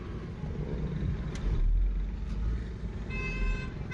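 Low rumble of a Suzuki car driving over a rough road, heard from inside the cabin and heaviest about two seconds in. A vehicle horn toots for half a second about three seconds in, then gives a brief second toot.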